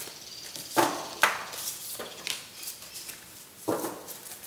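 A deck of large oracle cards being shuffled by hand: a few short card slaps and riffles, the loudest about a second in and near the end.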